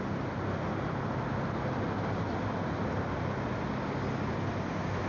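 Steady low rumble of vehicles and traffic, with a constant low hum underneath and no distinct events.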